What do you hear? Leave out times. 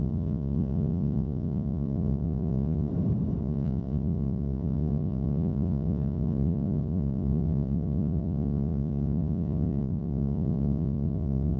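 Cabin noise of an Airbus A330-300 at takeoff thrust, heard from a window seat: a steady, loud, deep rumble of its General Electric CF6 engines and the rushing air as the jet lifts off and climbs.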